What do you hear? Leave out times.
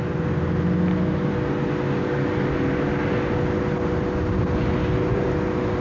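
Slow-moving diesel locomotives approaching, led by a Class 45 'Peak'.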